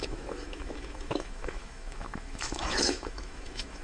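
A person biting into and chewing a sauce-glazed piece of eel. There are two loud bites, one right at the start and one about two and a half seconds in, with small mouth clicks of chewing between them.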